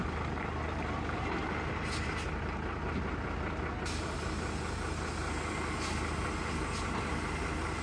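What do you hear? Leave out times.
Heavy diesel lorry engine running under load as the tractor unit pulls a fairground ride trailer slowly through mud, a steady low drone with a few brief knocks.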